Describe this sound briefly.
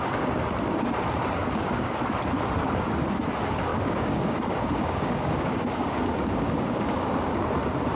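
Ride-on 7.5-inch gauge live steam train running: a steady rumble and clatter of steel wheels and cars rolling over the track, with no pause.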